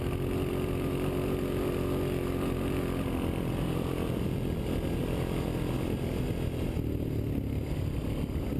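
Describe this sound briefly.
Honda TRX 350 FourTrax ATV's single-cylinder four-stroke engine running while riding across a field.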